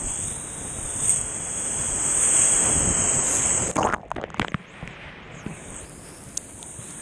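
Wind and surf rushing over a camera on the bow of a stand-up jet ski in breaking waves, growing louder. About four seconds in the camera goes under the whitewater, with a short burst of splashing and gurgling, then the sound drops to a quieter hiss of foam.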